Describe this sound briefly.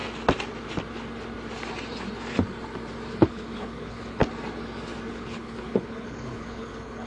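Handling noise from canvas high-top sneakers and their laces: scattered sharp clicks and knocks, with a few short rustling scuffs, over a steady hum.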